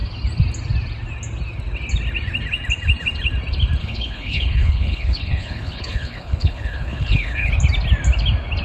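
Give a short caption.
Songbirds chirping and singing.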